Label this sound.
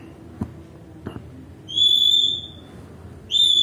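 parakeet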